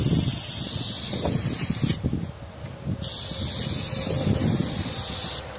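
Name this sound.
spray can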